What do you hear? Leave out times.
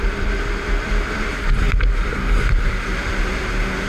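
Yamaha snowmobile engine, heard from the rider's helmet.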